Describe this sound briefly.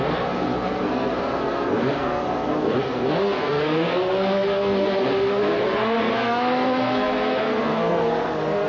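Race car engines idling with repeated revving, the pitch rising and falling in overlapping sweeps.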